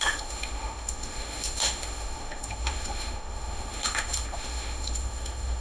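A metal spoon stirring a thin sauce in a glass bowl: liquid sloshing with scattered clicks of the spoon against the glass, the sharpest about one and a half seconds in, over a low steady hum. The stirring is dissolving coconut palm sugar into the sauce.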